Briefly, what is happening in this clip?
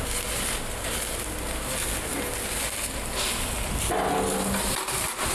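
Busy kebab-kitchen noise at a charcoal grill.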